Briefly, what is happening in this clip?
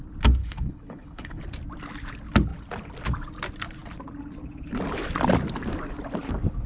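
Small fibreglass fishing boat at sea.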